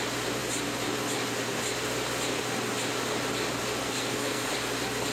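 C58 steam locomotive working hard up a grade, heard from a coach of the train it hauls: a steady, loud rush and rumble of the running train, with a faint regular beat.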